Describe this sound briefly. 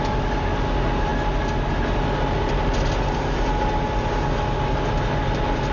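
John Deere 6410 tractor and John Deere 535 round baler running while picking up grass hay to start a bale: a steady mechanical drone with scattered sharp ticks.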